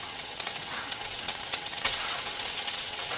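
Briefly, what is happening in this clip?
Diced onion and green pepper sizzling in oil in a non-stick frying pan, stirred and scraped with a wooden spatula.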